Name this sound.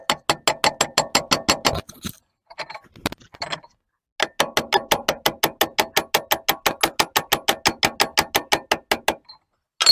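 hammer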